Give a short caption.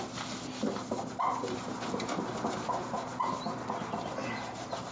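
A cloth rubbing and wiping tire-cleaner foam off a riding mower's plastic body panel.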